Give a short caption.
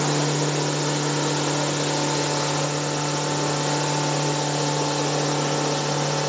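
Engine of a river sightseeing boat running at a steady cruise.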